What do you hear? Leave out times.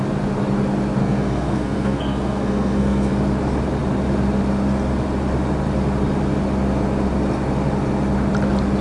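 Steady machine hum of several fixed low tones.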